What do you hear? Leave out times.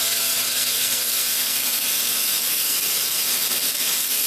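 Belt grinder running with a forged Damascus steel hatchet head pressed against the belt: a steady, loud grinding hiss over the motor's hum.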